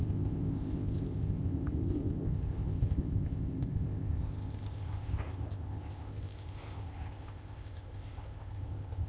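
Wind buffeting the microphone out on open water, a dense low rumble with water noise and a faint steady hum beneath it.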